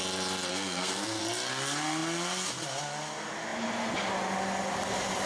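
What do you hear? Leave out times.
Rally cars passing one after another at speed, engines revving hard up through the gears and dropping back on each shift and lift, loud throughout.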